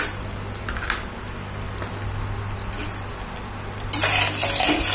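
A spatula in a metal kadai of simmering curry: a few light clicks in the first seconds, then busy scraping and stirring against the pan from about four seconds in, over a low steady hum.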